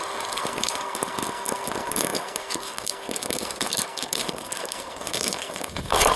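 Plastic wiring harness and connector clips rustling and clicking faintly as they are pulled loose from the top of a bare V6 engine, with a few sharper clicks about six seconds in.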